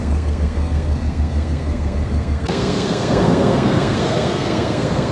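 Steady city ambience with a low rumble under a haze of rain noise. A little under three seconds in it changes abruptly to a brighter, more even hiss of street traffic.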